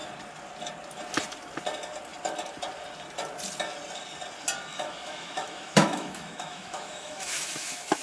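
Clinks and knocks of a metal coffee cezve being rinsed and set down on a hot sheet-metal wood-stove top, the loudest knock about two-thirds of the way through, over a steady faint hiss.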